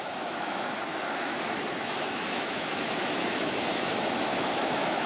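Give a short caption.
Ocean surf breaking on a sandy beach.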